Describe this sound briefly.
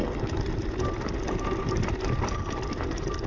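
Mountain bike rolling down a gravel track: tyres crunching and rattling over loose gravel, with a rapid mechanical buzz typical of the rear hub's freewheel while coasting.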